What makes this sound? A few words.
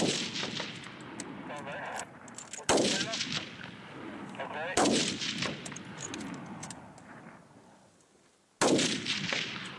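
rifle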